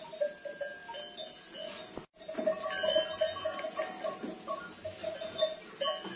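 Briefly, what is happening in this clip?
A flock of sheep and lambs at a hay rack, with a steady jangle of small bells and occasional bleats.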